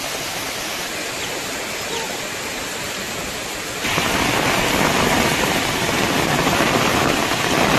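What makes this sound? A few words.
rain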